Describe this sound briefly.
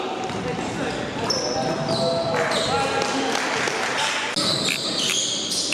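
Basketball game sounds in an echoing gym: a basketball bouncing on the court floor amid indistinct shouts and calls from the players.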